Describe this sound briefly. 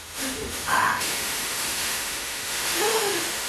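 Large sheet of clear plastic wrapping rustling and crinkling steadily as it is pulled off a new upholstered armchair.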